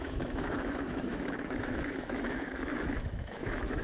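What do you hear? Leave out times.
Mountain bike riding fast down a rocky dirt singletrack: a continuous rumble and crackle of tyres over gravel and stones, with rattle from the bike, occasional knocks over bumps, and wind buffeting the rider's camera microphone.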